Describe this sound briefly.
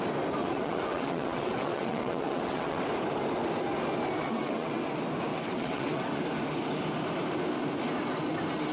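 R62A subway car running through the tunnel, heard from inside the car: a loud steady rumble of wheels on rail.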